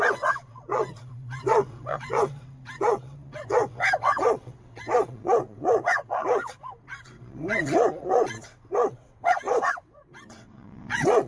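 A dog barking over and over inside a car, squeaky little barks coming about two a second, with a brief pause near the end.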